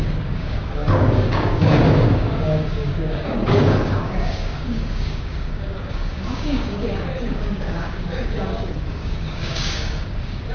Zhudong Station, Zhudong Township - In the station hall
In the station hall
Hsinchu County, Taiwan, 17 January 2017